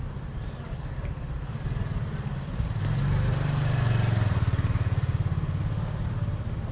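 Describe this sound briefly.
Street traffic.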